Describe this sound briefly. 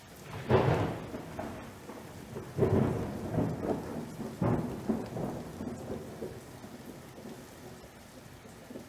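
Thunder-like explosion rumble, rolling.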